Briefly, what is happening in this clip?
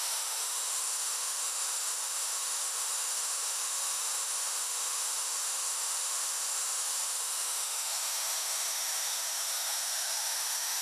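Compressed air rushing steadily through an open venturi nozzle onto a small fan.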